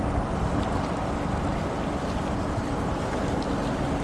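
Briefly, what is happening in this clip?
Steady rush of wind and water with a faint, even motor hum underneath, from boats running on open water.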